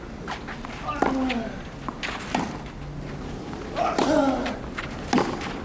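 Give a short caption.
A long tennis rally on a clay court.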